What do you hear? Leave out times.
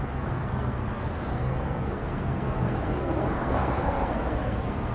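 Outdoor ambience.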